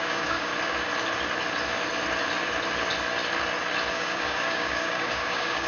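Aquarium water circulating with a steady, unbroken running-water noise, sprinkled with faint small ticks.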